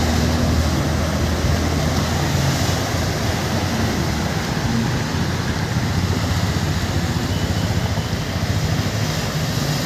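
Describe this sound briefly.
Vehicles driving through a flooded road: a steady rush of water churned up by their tyres over a low engine hum, swelling as each vehicle passes.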